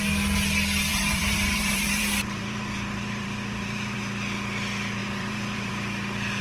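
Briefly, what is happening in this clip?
Pressure washer engine running steadily with the hiss of the water jet spraying.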